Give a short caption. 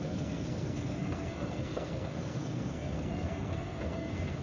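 A long freight train's wagons and container flat cars rolling past close by. The wheels rumble steadily and clack now and then over the rail joints.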